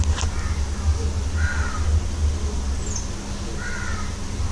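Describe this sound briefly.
Thin plastic water bottle crackling and clicking as a knife cuts around it.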